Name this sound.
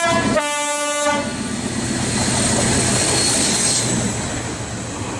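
freight train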